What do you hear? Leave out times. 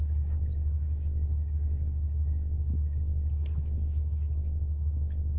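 A steady low rumble.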